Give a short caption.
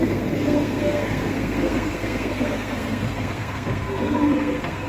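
Jeep engine running with steady road noise while driving.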